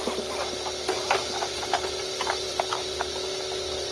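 Small plastic tricycle rolling over a textured concrete patio, its hard wheels giving irregular light clicks and rattles, over a steady hum.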